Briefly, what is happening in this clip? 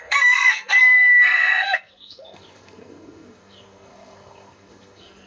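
Roosting chickens in a tree.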